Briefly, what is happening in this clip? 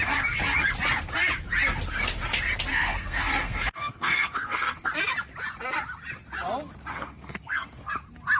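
A crowded flock of Muscovy ducks calling, many short calls overlapping in a dense chatter.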